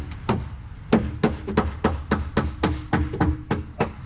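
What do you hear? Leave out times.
A small dead blow hammer knocking wooden shelf cleats down onto the rungs of a display tower: two knocks.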